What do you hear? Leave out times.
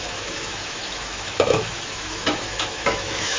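Chicken, tomatoes and onions sizzling in a kadai as they are stirred with a spatula.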